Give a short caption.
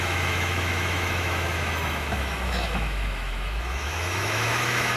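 Komatsu PC300-6 excavator's diesel engine running hard, its revs sagging and climbing back several times.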